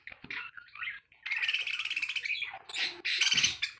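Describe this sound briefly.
Pet budgerigars chirping and chattering in a busy run of short calls, with a few sharper squawks.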